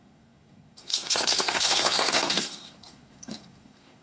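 A dog shaking itself off, its collar and tags rattling rapidly for about two seconds, then one faint clink near the end.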